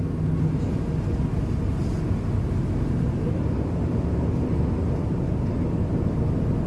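Steady low rumble of a Volgabus 4298.G4 city bus under way, its running gear and engine heard from inside the passenger cabin.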